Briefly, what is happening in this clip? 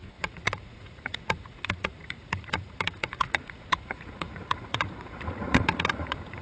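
Raindrops striking the GoPro's waterproof housing as many sharp, irregular ticks over a steady hiss of rain and wind.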